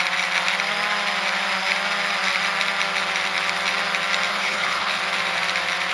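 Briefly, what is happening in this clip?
Blade 350 QX3 quadcopter's brushless motors and propellers running continuously, heard close from the camera on board: a steady whine of several tones that drift up and down in pitch as the motor speeds shift, over a hiss of air from the props.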